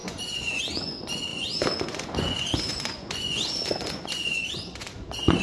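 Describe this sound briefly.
Fireworks going off.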